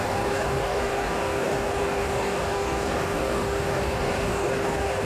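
Steady hiss and hum of a Boeing 737 Classic full flight simulator cockpit while taxiing, with one steady tone running through it: the simulator's engine and cockpit noise at taxi.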